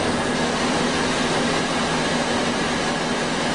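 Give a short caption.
Vortex D1 cook, quench and chill system for pasta running with a steady mechanical drone.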